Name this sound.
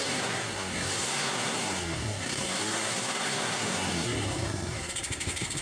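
motorcycle engine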